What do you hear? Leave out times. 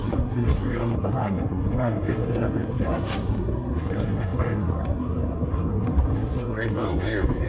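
Steady low rumble of wind and boat noise on a boat-mounted camera's microphone, with a few faint clicks.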